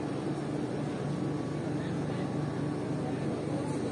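Steady low drone of a ship's machinery, holding an even pitch without change.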